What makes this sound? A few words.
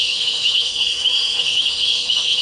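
goose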